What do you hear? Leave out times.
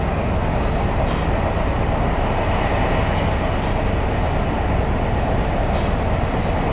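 Onboard running sound of a JR YC1 series hybrid railcar with Hitachi VVVF traction equipment: a steady rumble of wheels and running gear.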